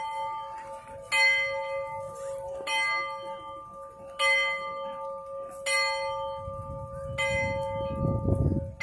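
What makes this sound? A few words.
locomotive bell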